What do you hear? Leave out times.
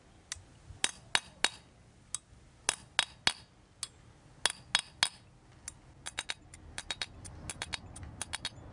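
Steel punch struck into a thin brass plate on an anvil, dimpling a textured scale pattern.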